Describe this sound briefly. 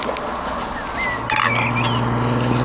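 Irregular clicks and knocks with two spells of crunchy rustling, as of cooking gear and food being handled, over faint bird chirps.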